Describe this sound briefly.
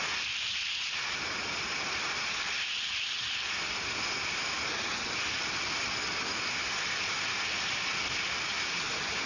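Harley-Davidson Street Bob V-twin at motorway cruising speed, heard as a steady rush of wind on the microphone over the engine's drone.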